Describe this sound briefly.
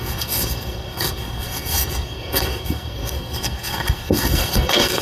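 Magic: The Gathering cards sliding and tapping against one another as they are handled and moved from one hand to the other: faint, irregular rustles and light clicks.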